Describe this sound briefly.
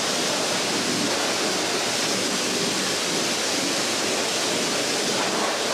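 Self-serve dog-wash blow dryer blowing steadily through its wide hose.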